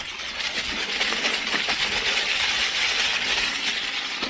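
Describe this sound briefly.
Mountain bike tyres rolling downhill over a trail thick with dry fallen leaves, a steady rustling crunch that swells and eases in waves. Through it run many small clicks and rattles from the bike.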